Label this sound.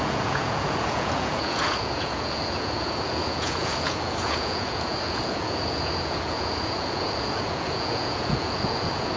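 insect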